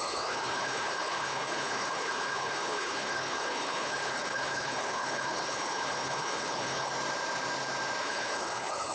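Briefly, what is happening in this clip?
Electric motors spinning the two 3D-printed centrifugal lift fans of a skirtless RC hovercraft: a steady whine with a rush of air.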